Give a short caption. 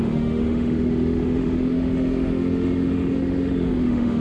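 Briggs & Stratton LO206 single-cylinder four-stroke kart engine at race pace, heard from on board.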